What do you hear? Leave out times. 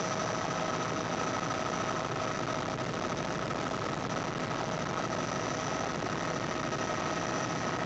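Bell 206 JetRanger III helicopter heard from inside the cockpit: its turboshaft turbine whine, several steady high tones, runs over a dense wash of engine and rotor noise as the helicopter moves low along a runway under power.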